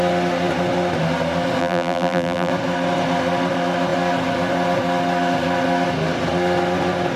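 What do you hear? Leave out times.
Honda RA618H turbocharged V6 in a Toro Rosso STR13 Formula 1 car running at a steady raised warm-up idle, with brief small dips in engine speed.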